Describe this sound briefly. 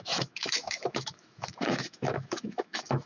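Shrink-wrapped cardboard Panini Prizm hobby box being handled on a wooden tabletop: a few taps and scrapes and a short swish as it is slid along.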